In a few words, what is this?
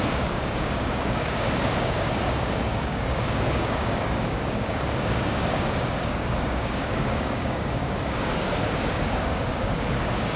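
waves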